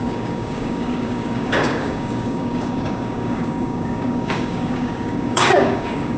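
Room tone with a steady low hum, a few light knocks, and a cough about five and a half seconds in, the loudest sound.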